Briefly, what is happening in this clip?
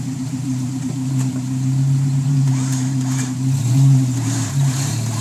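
Electric winch on a Toyota 4Runner pulling the truck up a muddy hill climb, its motor humming steadily under load with the truck's engine running.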